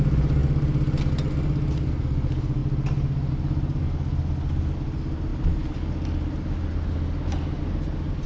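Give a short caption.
Street ambience with a motor vehicle engine running steadily.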